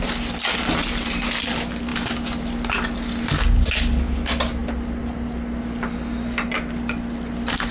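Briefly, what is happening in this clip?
Plastic trading-card packaging being handled and torn open.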